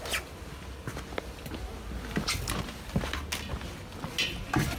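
Footsteps on a hard garage floor with scattered light knocks and clicks, irregular and fairly quiet.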